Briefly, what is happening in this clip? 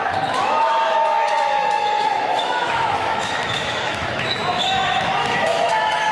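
Basketball game in a school gym: a basketball bouncing on the hardwood court, with players and spectators shouting and calling out throughout.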